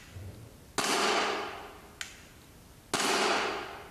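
Tokyo Marui S&W M&P9 gas-blowback airsoft pistol dry-fired with the slide closed: two sharp snaps of the internal hammer falling, about two seconds apart, each ringing away over about a second. Lighter single clicks in between are the trigger resetting.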